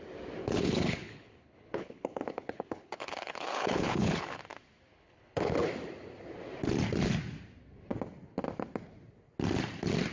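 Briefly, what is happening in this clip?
Aerial fireworks going off in quick succession: a near-continuous run of launches and bangs.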